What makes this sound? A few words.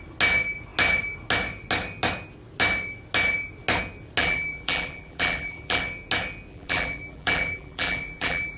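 hammer and anvil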